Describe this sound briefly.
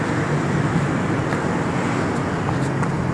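Steady outdoor background noise with a low hum underneath, and a few faint light clicks.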